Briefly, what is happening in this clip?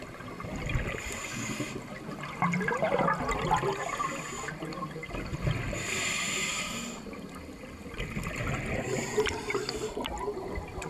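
Scuba diver breathing through a regulator underwater.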